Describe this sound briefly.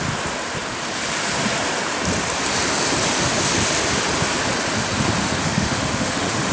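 Wind buffeting the microphone in gusts over the steady wash of small waves lapping on a pebbly estuary shore.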